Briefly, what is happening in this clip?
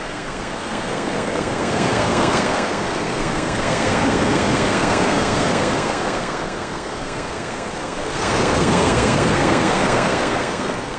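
Ocean surf breaking and washing up a sandy beach.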